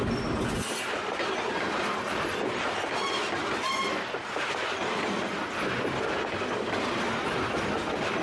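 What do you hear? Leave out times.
Canadian Pacific freight cars rolling past close by: steady wheel-on-rail noise with rhythmic clicking as the wheels pass over rail joints.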